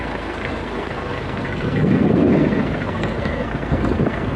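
Vehicle engine running steadily, with a brief louder patch about two seconds in.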